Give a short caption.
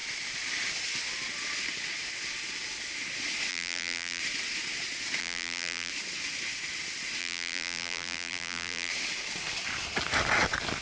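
Snowboard sliding down a groomed snow slope: a steady hiss of the board running over the snow.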